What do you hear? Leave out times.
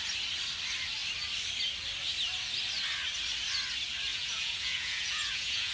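A dense chorus of many birds chirping and twittering together in trees, short high calls overlapping without pause, over a steady low background rumble.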